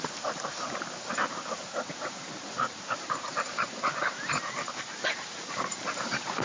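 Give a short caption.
Dogs panting in quick, uneven breaths, with short rustling sounds in between.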